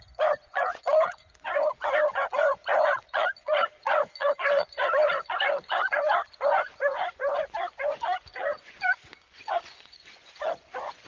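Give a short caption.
Seven-month-old beagle pups baying in quick, repeated calls, the way hounds give tongue on a scent trail.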